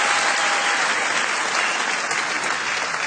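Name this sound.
audience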